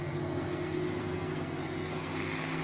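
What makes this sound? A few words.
engine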